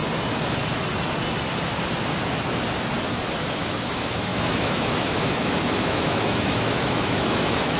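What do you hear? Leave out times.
Steady rushing, hiss-like factory noise of car-plant machinery and moving air.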